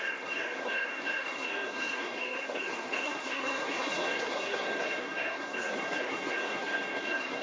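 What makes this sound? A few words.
train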